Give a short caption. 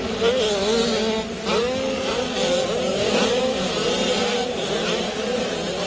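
A pack of motocross bikes racing, many engines revving up and down at once, their pitches rising and falling and overlapping as the riders accelerate and jump.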